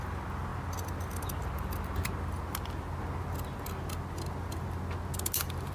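Scissors trimming a narrow strip of corrugated cardboard: faint scattered snips and clicks, then two sharper clicks near the end.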